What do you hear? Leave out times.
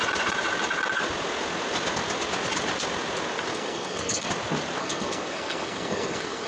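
A hand saw rasping through a pine batten in several short runs of strokes.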